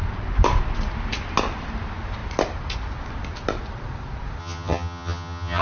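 Pickleball rally: sharp pops of composite paddles striking the plastic ball, about one a second, with fainter ticks between and a low rumble underneath.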